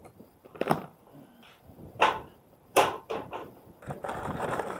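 Several sharp clicks and knocks of hand tools and a small aluminium mounting rail being handled and set down on a tabletop, then about a second of rustling near the end.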